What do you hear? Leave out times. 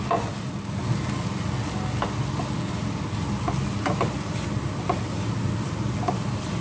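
Sliced vegetables with green bell pepper sizzling in oil in a frying pan as they are stirred with a slotted spatula.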